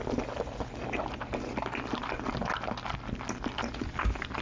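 Close-miked chewing of a mouthful of napa cabbage kimchi: irregular wet crunches and clicks.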